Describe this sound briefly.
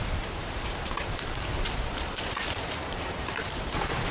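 Knife carving a point on a wooden stake.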